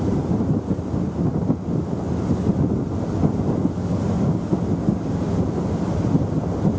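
Strong wind buffeting the microphone, a steady low rumbling noise with no other clear sound.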